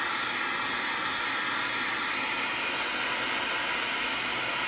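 Micro butane torch flame hissing steadily while it heats a copper washer to flow silver-bearing solder onto a copper strip.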